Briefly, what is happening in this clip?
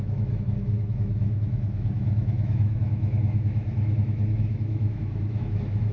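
Ford 429 Cobra Jet V8 idling, a low, steady idle with an even pitch throughout.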